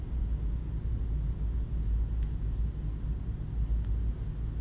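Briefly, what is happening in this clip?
Steady low rumble of background noise with an uneven level, and a few faint high clicks.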